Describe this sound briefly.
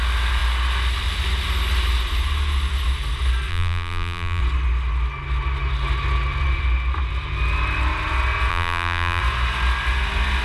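Ginetta G20 race car engine revving hard and easing off, its pitch climbing and falling several times, over a heavy steady low rumble.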